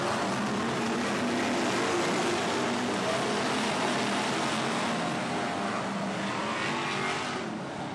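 A pack of BriSCA F1 stock cars' V8 engines running hard together, engine notes rising and falling as the cars power round the oval. The level eases off slightly near the end.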